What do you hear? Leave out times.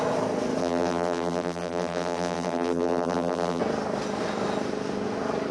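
Double-stack container freight train rolling past: a steady noise of steel wheels on rail, swelling and easing slightly as the cars go by.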